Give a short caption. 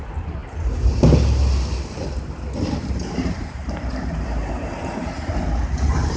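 Pickup truck with a front snow plow blade working through snow: a steady low engine rumble.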